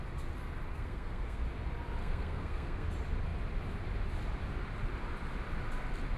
Changchun Rd., Zhongshan Dist. - on the Road
Walking on the road, （Changchun Rd.）Traffic Sound, Binaural recordings, Zoom H4n+ Soundman OKM II